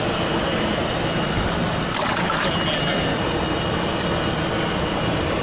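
Water splashing briefly in a bass boat's livewell about two seconds in, as bass are grabbed and lifted out. Under it is a steady low background noise.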